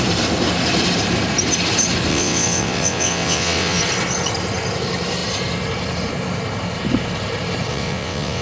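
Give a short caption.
Two coupled DJ-class diesel-electric locomotives passing close by, their engines running loud and steady, with the rumble of wheels on the rails.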